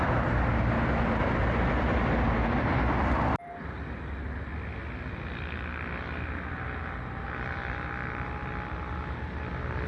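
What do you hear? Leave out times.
Road traffic on a highway.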